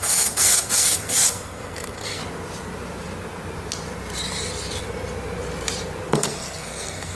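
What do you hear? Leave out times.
Airbrush spraying paint in short hissing bursts: a first cluster of about a dozen, a pause.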